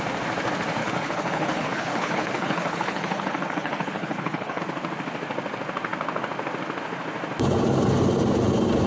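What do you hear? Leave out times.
Vertol tandem-rotor heavy-lift helicopter carrying a slung log, its rotors beating in a steady, rapid chop.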